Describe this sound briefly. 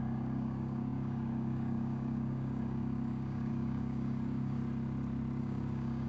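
Small 2.5 hp outboard motor on a fishing kayak running steadily under way, a constant drone.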